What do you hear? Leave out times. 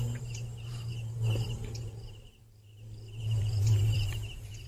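An insect chirping in short, evenly pulsed trains at one steady high pitch, repeating with brief pauses.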